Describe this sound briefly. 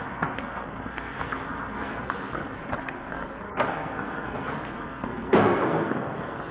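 Ice hockey play: a steady rush of noise with wind on the microphone, broken by sharp knocks of sticks and puck.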